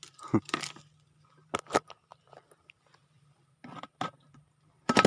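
Scattered short, crunchy rustles and clicks of hands handling fishing tackle among dry reeds, a few at a time, with a denser run near the end, over a faint steady low hum.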